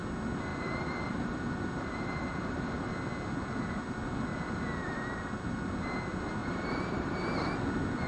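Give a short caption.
Electric motor and propeller of a Bixler foam RC plane whining in flight, heard from on board, its pitch drifting up and down a little, over a steady rush of air noise.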